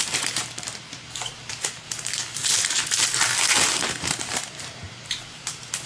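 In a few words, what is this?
card pack wrapper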